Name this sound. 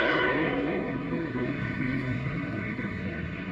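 train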